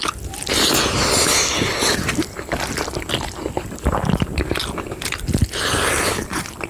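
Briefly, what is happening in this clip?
Rice and curry being mixed by hand on a steel plate: wet squishing and rustling of the rice under the fingers, with many small clicks of fingertips against the plate, louder in a few stretches.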